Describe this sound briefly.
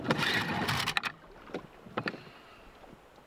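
Dinghy outboard motor being pull-started.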